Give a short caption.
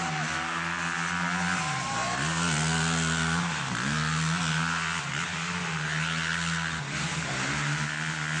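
A sport quad bike's engine revving up and down again and again as the ATV spins and throws up sand.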